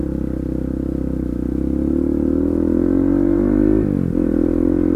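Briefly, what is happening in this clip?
Motorcycle engine with its exhaust dB killer removed, rising in pitch under hard acceleration.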